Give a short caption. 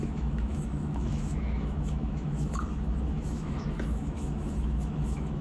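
Steady low room hum with a few faint taps and rustles of hands and sleeves brushing together as the signer moves.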